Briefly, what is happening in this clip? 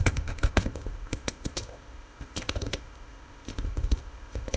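Typing on a computer keyboard: rapid keystroke clicks in quick runs.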